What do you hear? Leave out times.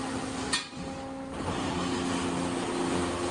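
Autec 260 rollover car wash gantry at work, its spinning side brushes running over a car with a steady motor hum underneath.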